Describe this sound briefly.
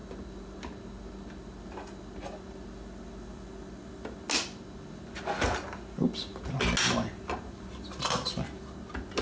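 Clicks and knocks of 3D-printed plastic engine-model parts being handled and pressed together as the cylinder head and intake manifold are fitted onto the block.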